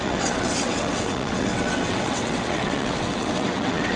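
Salt being sprinkled by hand over raw rainbow trout, a few faint, soft high patters in the first second, over a low steady room hiss.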